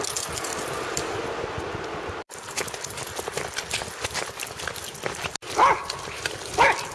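A small dog barks twice, about a second apart, in the second half. Before that there is a steady rushing noise, then scattered light ticks.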